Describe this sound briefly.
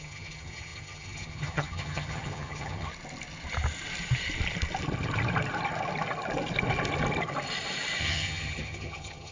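A scuba diver's regulator breathing underwater.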